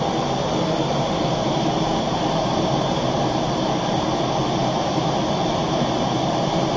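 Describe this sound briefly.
Two Bernzomatic TS4000 propane torches firing into a small melting kiln as it warms up, making a steady, even rushing noise.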